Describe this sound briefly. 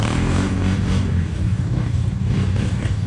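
ATV engines.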